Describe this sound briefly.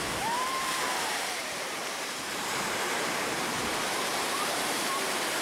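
Shallow surf washing steadily around the board and the wader, an even rushing of water.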